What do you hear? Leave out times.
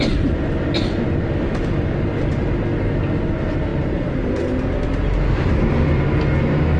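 Scania L94UB bus engine and ZF automatic gearbox driving along, heard from inside the passenger saloon as a steady drone.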